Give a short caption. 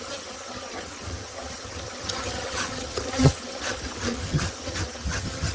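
A swarm of honeybees buzzing in a steady hum around an opened hive.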